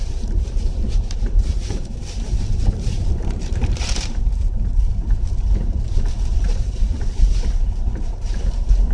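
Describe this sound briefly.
Hurricane-force wind and driving rain buffeting a moving car, heard from inside the cabin.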